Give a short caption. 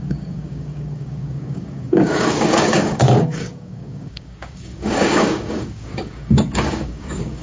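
Vintage Wilton 9300 'Bullet' bench vise being worked by hand.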